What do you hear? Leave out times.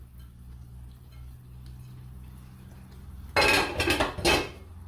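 A low steady hum with faint small clicks.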